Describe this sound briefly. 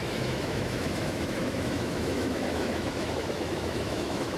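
Double-stack intermodal container train passing close by at speed: a steady, loud rumble of steel wheels on the rail from the passing well cars.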